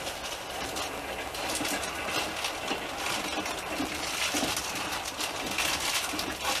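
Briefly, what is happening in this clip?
Moving passenger train.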